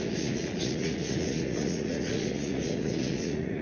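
Whiteboard eraser wiping a whiteboard in quick back-and-forth strokes, about four a second. A sharp tap comes near the end.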